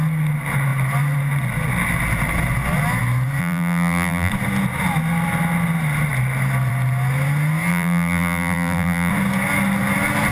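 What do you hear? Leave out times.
Snowmobile engine running hard, its pitch rising and falling again and again as the rider works the throttle.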